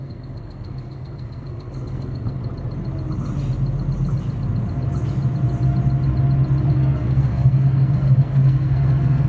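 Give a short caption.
PESA ATR 220 diesel multiple unit approaching and running over a level crossing.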